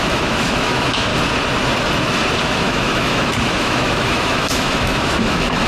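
A handful of sharp plastic clicks and knocks as the Honda CR-V's plastic under-cover and its push clips are worked loose by hand, about four in all, the strongest about five and a half seconds in, over a steady background noise.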